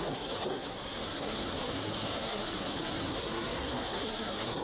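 Water from a burst air-conditioning chilled-water line pouring steadily down through the kitchen ceiling like heavy rain.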